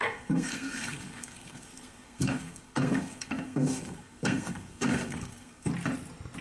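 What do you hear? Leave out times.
Wooden spatula stirring and tossing cooked penne pasta with chicken in a wok.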